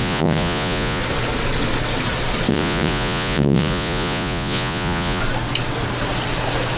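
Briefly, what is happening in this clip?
Steady running water, as from a tap, with a few sharp knocks.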